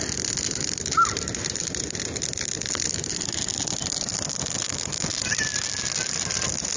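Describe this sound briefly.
Brush pile of oak branches burning, with constant irregular crackling and popping. A few short bird chirps sound over it.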